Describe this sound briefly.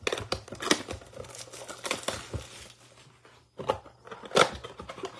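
A 2021 Panini Chronicles football trading-card blaster box being torn and crinkled open by hand, its wrapping and cardboard flap pulled off: an irregular run of sharp crackles and rips with a couple of short pauses.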